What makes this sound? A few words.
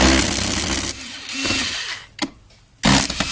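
electric screwdriver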